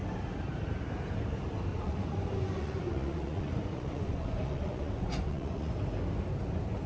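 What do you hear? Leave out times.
Steady low mechanical rumble inside a London Underground station.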